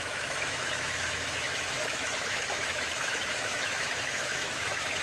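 Steady trickling and splashing of backyard pond water, kept circulating by pumps running fast.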